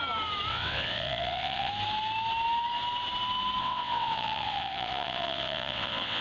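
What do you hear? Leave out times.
Fire truck siren on a slow wail.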